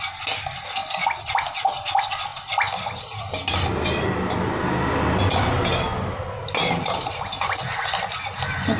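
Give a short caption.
A spoon stirring a liquid in a stainless steel pot, clinking and scraping repeatedly against the sides.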